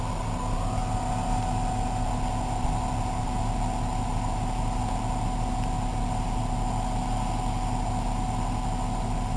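Off-road trucks' engines idling steadily, with one short click about two and a half seconds in.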